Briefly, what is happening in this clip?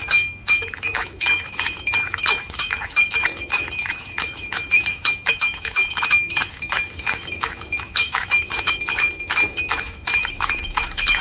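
Wooden toothpicks on gloved fingers tapping and rattling against a large glass beer stein. The taps come as rapid, irregular clicks, with the glass ringing in a steady high tone beneath them.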